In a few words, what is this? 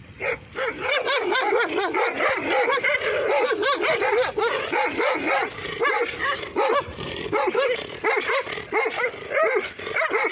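dog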